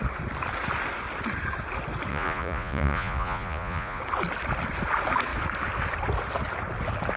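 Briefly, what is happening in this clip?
Water lapping and splashing among shoreline rocks: a steady wash with small irregular splashes.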